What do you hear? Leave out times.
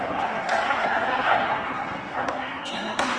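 Ball hockey play on a gymnasium floor: repeated sharp clacks of sticks on the ball and the hard floor, with players shouting.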